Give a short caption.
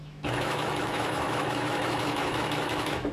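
Industrial sewing machine, driven by its new servo motor, stitching through fabric.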